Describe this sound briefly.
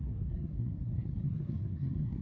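Passenger jet cabin noise heard at a window seat: a loud, steady low rumble of engines and airflow as the airliner lands and taxis.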